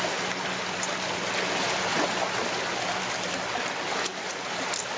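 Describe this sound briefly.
Sea surf washing over a rocky shore, a steady rush that swells and eases, with a few short sharp clicks.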